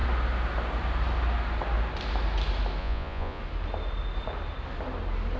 morgens im parkhaus - motorenresonanzen, schritte, lüftungsrohe
soundmap nrw:
social ambiences/ listen to the people - in & outdoor nearfield recordings